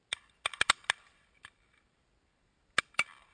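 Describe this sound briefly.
Shotguns firing at driven partridges: about a dozen sharp shots in quick clusters, some loud and near, others fainter from guns farther down the line, each with a short echo.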